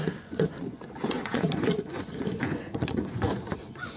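Handling noise of wires being pushed back into a wall opening: a sharp click about half a second in, then soft rustling and small clicks.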